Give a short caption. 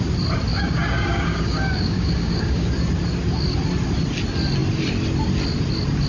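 Rural morning outdoor sound.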